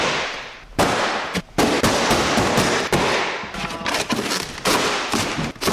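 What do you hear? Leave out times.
Paper-faced foam board boat hull being punched through and torn apart by hand.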